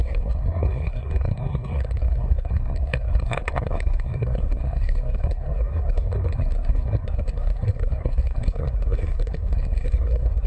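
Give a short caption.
Steady low rumble of wind and road noise on the microphone of a bicycle-mounted camera while riding along a street, with a few brief clicks.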